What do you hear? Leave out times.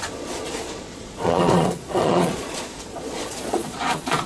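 A hand handles the steel face mill on the stopped lathe spindle.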